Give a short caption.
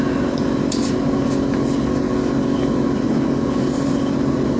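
A steady mechanical hum.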